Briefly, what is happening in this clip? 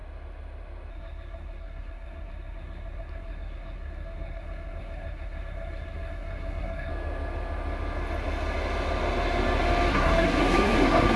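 Diesel-hauled freight train approaching and passing close by.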